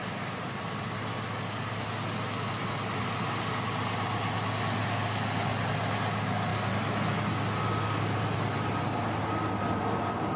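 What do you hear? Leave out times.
Diesel locomotive hauling a passenger train, its engine running steadily and growing louder as it approaches.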